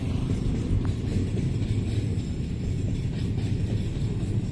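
Container freight train rolling past close by: a steady loud rumble of wagon wheels on the rails, with faint clatter.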